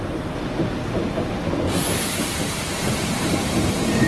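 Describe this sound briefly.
Semboku Rapid Railway 5000-series electric commuter train pulling out of the station, its motors' pitched hum rising as it gathers speed.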